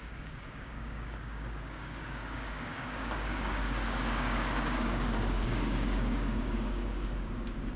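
A car drives past on a rain-wet street: tyre hiss and engine rumble swell to a peak about halfway through, then fade away.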